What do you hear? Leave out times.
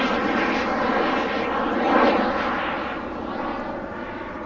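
EvoJet 220 turbine of a giant-scale RC Fiat G91 model jet running in a flyby.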